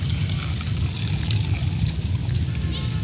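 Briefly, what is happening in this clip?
Wind buffeting the microphone outdoors, a steady low rumble.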